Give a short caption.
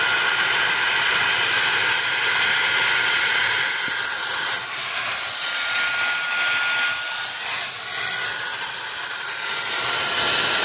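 JetCat model turbojet engine running steadily at about 85,000 rpm: a loud rushing hiss with a high whine on top, its pitch wavering slightly.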